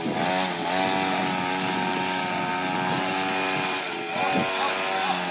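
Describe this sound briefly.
Petrol brush cutter engine running with a steady hum. Its pitch dips and recovers several times.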